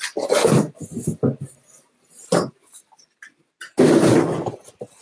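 Cardboard box and its packing being handled: scattered rustles, scrapes and knocks, with a louder rustle about four seconds in.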